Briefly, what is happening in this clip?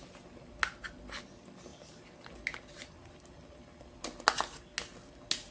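A spoon scraping and tapping as butter is scooped out and knocked into a stainless steel pot of thick chocolate mixture.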